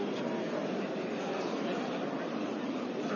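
Dense crowd of many people talking at once, a steady indistinct hubbub of overlapping voices with no single voice standing out.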